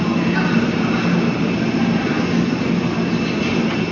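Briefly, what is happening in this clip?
Airport terminal ambience: a steady low hum with the faint murmur of people's voices.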